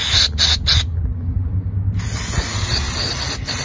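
Aerosol brake cleaner hissing as it is sprayed through a turbo oil feed banjo bolt to flush baked-on oil deposits out of its filter mesh. The spray comes in hissing bursts, stops about a second in and starts again about two seconds in.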